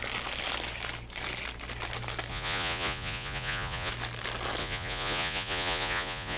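Clear plastic bag crinkling and crackling continuously as hands peel it off a metal water-cooling monoblock, with a sharp crackle right at the start.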